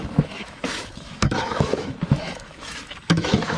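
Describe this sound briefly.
Soaked arhar (toor) dal going into a pot of boiled goat head and vegetables and being stirred in: irregular wet sloshing and scraping, with a few sharp knocks against the pot.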